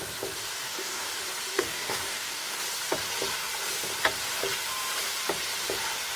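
Coconut milk frying in an aluminium wok as it renders into oil, stirred with a wooden spatula: a steady sizzle with sharp clicks about once a second. The milk has separated into its own oil, the stage where latik begins to form.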